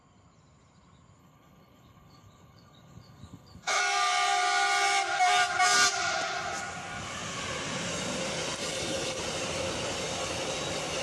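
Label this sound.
freight train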